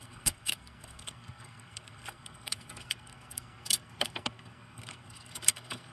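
Light scattered clicks and taps of a small circuit board, its wires and a soldering iron being handled during desoldering, a few sharper clicks among them, over a faint steady low hum.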